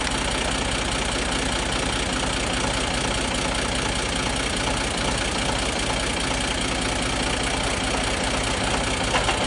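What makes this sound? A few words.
tractor engine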